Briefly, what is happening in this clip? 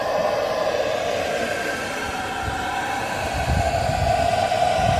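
Handheld hair dryer blowing steadily, a motor whine over rushing air, heating a car window's tint film to loosen it for peeling. Its tone wavers a little.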